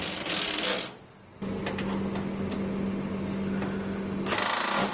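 Cordless drill driving a self-tapping screw through a steel bar into a steel shipping container wall. The motor runs at a steady pitch for about three seconds from about one and a half seconds in, with a harsher, noisier burst at the start and again near the end.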